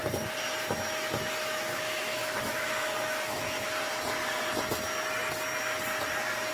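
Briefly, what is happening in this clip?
Dyson cordless stick vacuum running steadily.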